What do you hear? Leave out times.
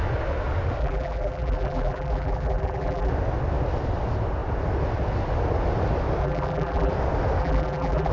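A car driving on the road: steady tyre and engine rumble.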